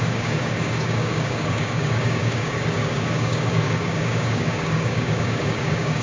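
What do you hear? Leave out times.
Egg and carrot omelette frying in hot oil in a nonstick pan: a steady sizzle with a low hum underneath.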